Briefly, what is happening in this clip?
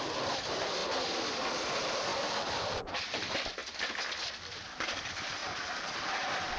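Skateboard wheels rolling over rough concrete, a loud steady rolling noise close to the microphone.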